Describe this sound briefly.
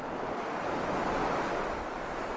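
Surf on a sandy beach.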